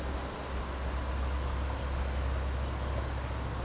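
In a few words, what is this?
engine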